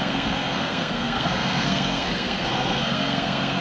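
Heavily loaded 12-tyre lorry's diesel engine running with a steady low drone as the truck moves slowly.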